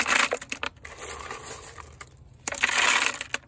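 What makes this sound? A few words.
gravel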